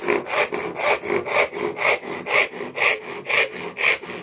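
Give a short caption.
Hand rip saw of about 7 teeth per inch ripping a thin board along the grain.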